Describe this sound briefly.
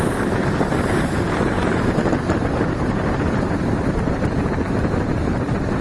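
Steady rush of airflow over a wing-mounted camera's microphone on a Tiha Jeza electric RC glider in flight.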